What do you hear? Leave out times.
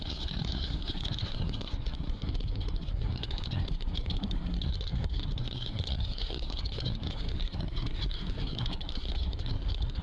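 Wind noise rumbling over a tape-covered camera microphone on a moving maxi-scooter, with a strange clicking from the tape throughout.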